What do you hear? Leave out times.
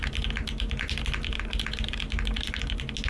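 Continuous fast typing on a plateless, undampened custom 60% mechanical keyboard, a Mekanisk Klippe T with JWK Lilac linear switches and PBT keycaps, giving a clacky key sound.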